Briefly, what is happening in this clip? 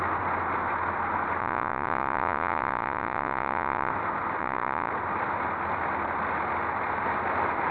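Wind and road noise on a camera mounted outside a moving convertible: a steady rushing hiss with a faint low engine hum beneath it, growing gradually quieter as the car slows.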